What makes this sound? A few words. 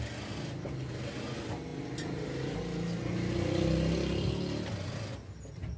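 sewing machine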